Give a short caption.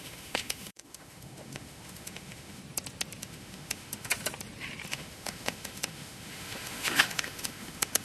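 Open wood fire of dry sticks crackling.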